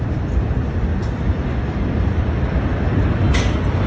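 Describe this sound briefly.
Steady low rumbling outdoor noise with no clear source.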